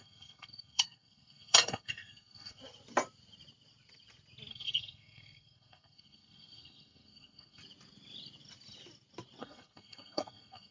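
Steady high chirring of insects, with a few sharp knocks and clicks on top, the loudest about two seconds in.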